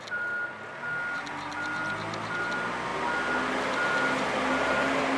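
Reversing alarm on a Manitou M30-4T rough-terrain forklift, starting about half a second in and then beeping at one steady high pitch a little over once a second as the forklift backs up. Its diesel engine runs underneath, climbing in pitch as it is revved.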